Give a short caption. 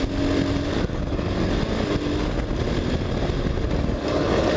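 Honda CRF450X's single-cylinder four-stroke engine running at riding speed over a steady low rumble. Its pitch dips and comes back up a few times as the throttle is eased and reopened.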